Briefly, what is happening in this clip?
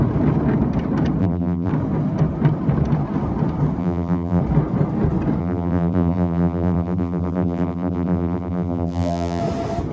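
Miniature railway train running along the track, heard from an open passenger car: a steady rumble with continuous rattling clatter of wheels and carriages.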